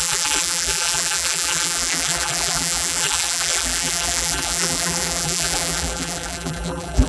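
Spinach purée sizzling and hissing as it is poured onto the hot butter-and-oil masala in a wok and stirred with a wooden spatula. The sizzle is strongest at the start and slowly dies down, with a couple of short knocks near the end.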